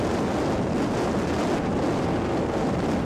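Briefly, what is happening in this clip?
Mirage 250 motorcycle cruising at a steady speed in a group of motorcycles, its engine drone buried under heavy, constant wind noise on the microphone.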